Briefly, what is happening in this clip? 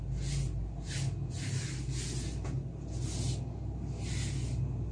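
Hands rubbing and smoothing fondant icing over a cake: irregular short brushing strokes, over a steady low hum.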